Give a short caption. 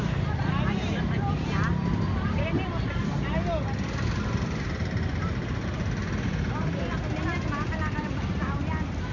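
Steady rumble of truck engines and street traffic with scattered voices.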